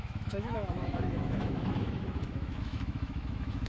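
Motorcycle engine idling with a rapid, even low pulse.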